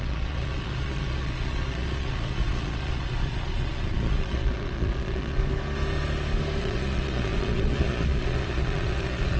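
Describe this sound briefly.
Honda Click scooter's single-cylinder engine running steadily as it pulls a sidecar along, heard from the sidecar with road and wind noise.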